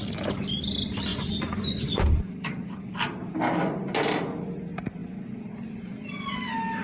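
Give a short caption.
Car driving in town traffic, heard from inside the cabin: a steady engine and road hum with scattered clicks and rattles.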